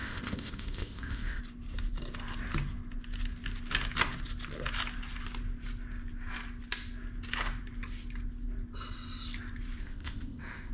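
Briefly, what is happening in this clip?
Rustling, scraping and small clicks of gloved hands working the throttle bodies and wiring into the rubber intake boots.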